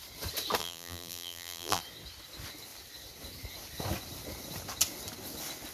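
Zebu cattle milling in a wooden corral: scattered knocks and shuffling from hooves and bodies, with a faint high chirp about one and a half seconds in.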